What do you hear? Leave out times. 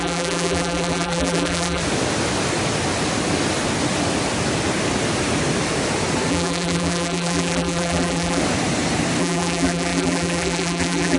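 Waterfall in strong monsoon flow, white water rushing over boulders.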